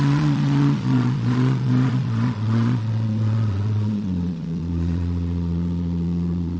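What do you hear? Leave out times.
1990 Ford Maverick 4WD's engine revved hard and held high while the truck claws up a muddy track.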